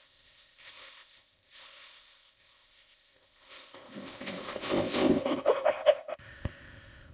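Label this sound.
plastic bag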